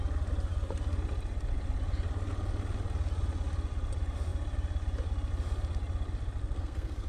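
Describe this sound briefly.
Motorcycle engine running steadily as the bike is ridden along a rough mountain track.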